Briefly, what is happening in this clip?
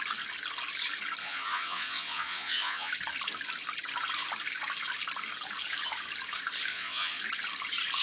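Steady running, trickling water, with a few brief sharper splashes standing out now and then.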